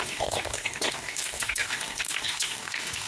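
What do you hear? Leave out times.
Two eggs frying in hot oil in a pan, a steady sizzle full of quick crackling pops.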